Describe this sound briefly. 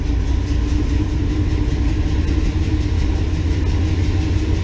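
Diesel locomotive running steadily while the train rolls along the track: a continuous low rumble with a steady hum.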